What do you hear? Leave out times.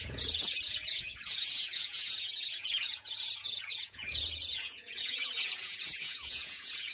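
A flock of budgerigars chattering and chirping without pause, many birds calling over one another, with a few low thuds now and then.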